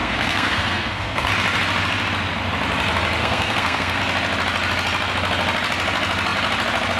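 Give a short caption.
John Deere G's two-cylinder engine idling steadily while the tractor is hitched to the pulling sled, waiting for its pull.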